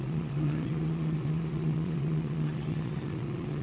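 Cabin noise inside an Airbus A320 taxiing after landing: the jet engines and airflow make a steady low hum with a constant drone.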